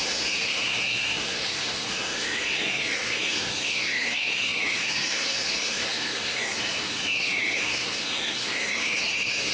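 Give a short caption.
Forest ambience: many birds calling at once over a steady background hiss, short whistled calls overlapping without pause, many sliding up or down in pitch, mixed with higher, brief trills. A few calls stand out louder now and then.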